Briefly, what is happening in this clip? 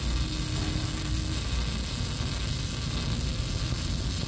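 MIG welding arc burning on steel plate.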